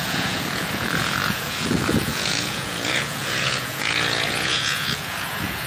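Dirt bike engines running and revving among a crowd of riders, with short surges in the revs and a wavering rise and fall in pitch near the middle.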